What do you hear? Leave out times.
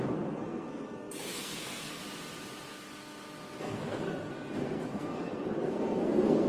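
Moscow Metro train starting off from the platform.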